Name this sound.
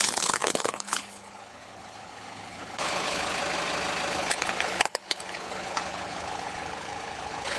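plastic crushing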